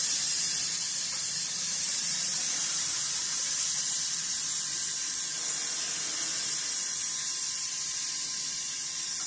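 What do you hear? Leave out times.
WXC80S bar peeling machine and JY100 straightening machine running together on a steel bar production line: a steady machinery hiss.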